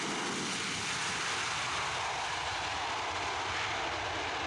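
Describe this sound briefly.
Boeing 737 jet landing: after touchdown.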